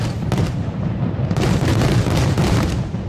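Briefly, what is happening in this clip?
Fireworks finale: aerial shells bursting in rapid succession, a dense, unbroken run of booms over a continuous low rumble.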